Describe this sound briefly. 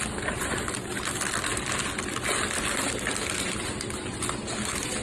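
Thin plastic packaging crinkling continuously as hands open a courier mailer and turn over a clear poly bag of disposable face masks.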